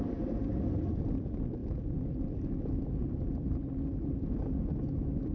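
Steady low rush of wind over a handlebar-mounted camera's microphone on a road bike racing at speed, mixed with the bike's tyre and road noise.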